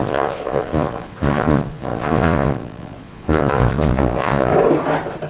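Husky puppy chewing and worrying a cardboard treat box, with irregular cardboard rustling, crunching and knocks in bursts; the loudest comes about two and a half seconds in.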